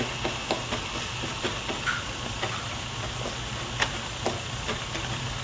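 Flat paintbrush dabbing and stroking on canvas: faint, irregular small ticks over quiet room tone.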